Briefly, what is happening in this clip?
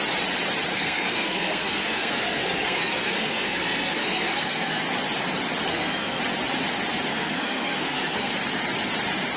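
Small forest waterfall cascading over boulders.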